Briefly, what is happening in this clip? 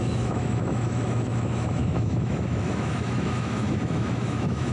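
Large diesel engine of heavy loading machinery running steadily: a deep, even drone with a faint higher whine above it.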